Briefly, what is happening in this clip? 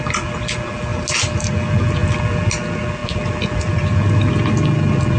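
Close-up mouth sounds of eating buttery baked shrimp by hand: wet chewing and lip smacks.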